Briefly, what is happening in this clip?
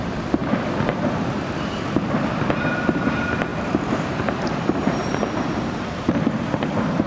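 City street traffic noise, with a tram on its rails: a steady rumble and hiss of passing vehicles.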